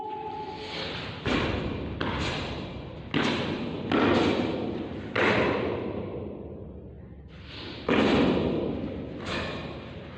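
Sharp snapping and thudding sounds of a karate kata's techniques, about seven of them at uneven intervals with a pause in the middle, each ringing out in the echo of a large hall.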